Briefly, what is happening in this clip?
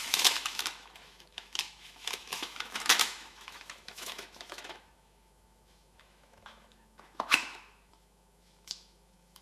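Packaging wrap being handled and unwrapped from iMac accessories.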